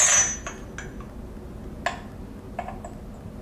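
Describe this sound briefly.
Tiny ceramic and metal miniature cookware clinking as it is handled and set down on a miniature stove.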